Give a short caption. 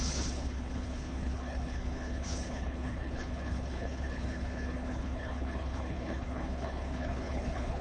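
Class 66 diesel-electric locomotive passing slowly at close range, its two-stroke EMD V12 engine running with a steady drone.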